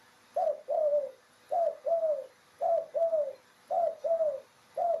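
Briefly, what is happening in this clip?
Spotted dove cooing.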